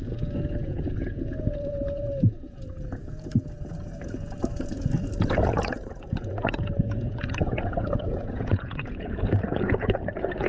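Underwater sound picked up by a diver's camera while swimming up from a reef: a low rush of water with scattered sharp clicks and knocks, and a faint thin gliding tone in the first half. About halfway through, as the camera nears the surface, the water noise gets busier and louder.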